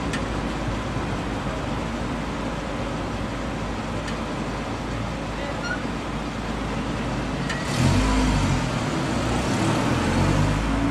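Street traffic with engines idling at a red light; about eight seconds in, engine rumble grows louder as vehicles pull away when the signal turns green.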